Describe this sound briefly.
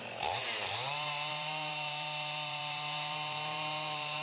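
Gas chainsaw running hard through wood, its engine pitch falling and climbing again between cuts several times.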